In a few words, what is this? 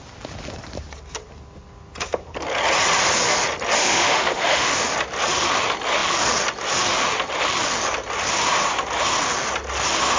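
knitting machine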